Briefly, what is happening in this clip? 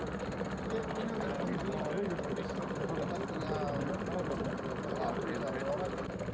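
Small steam engine of a scratch-built model stern-wheel paddle steamer running with a rapid, steady beat as the boat moves, with people talking in the background.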